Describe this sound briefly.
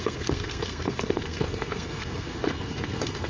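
Rain falling on a tent, a steady hiss dense with sharp, irregular drop hits.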